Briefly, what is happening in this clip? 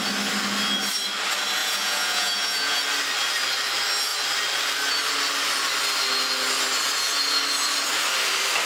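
Angle grinder grinding steel square tubing: a loud, gritty hiss over a motor whine whose pitch wavers as the load changes.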